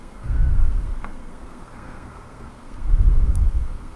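A few faint computer-mouse clicks while browsing a parts library, with two low, muffled rumbles, about half a second in and again from about three seconds in.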